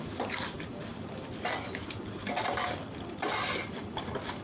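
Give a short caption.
Eating sounds: chopsticks and a white soup ladle clicking and scraping irregularly on a metal ramen pot and dishes, with wet slurps and chewing of noodles.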